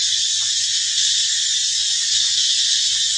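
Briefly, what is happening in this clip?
Steady, high-pitched buzzing of an insect chorus, unbroken throughout, with a few faint soft clicks.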